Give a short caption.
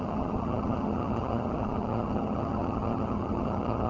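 A steady low machine hum with a wash of noise, unchanging throughout.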